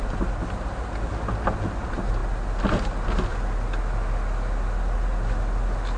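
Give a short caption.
Car driving slowly, heard from inside the cabin: a steady low engine and road rumble, with the engine pitch rising and falling now and then. A few sharp knocks come through.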